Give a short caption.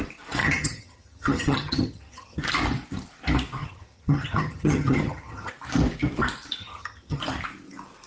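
Close-miked wet mouth sounds of eating.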